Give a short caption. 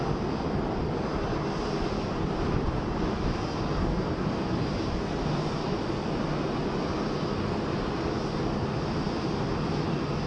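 Steady roar and whine of jet airliner engines on the airfield below.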